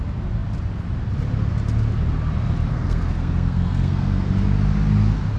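Motor vehicle engine running close by, a low rumble that grows louder toward the end and then falls away as it passes.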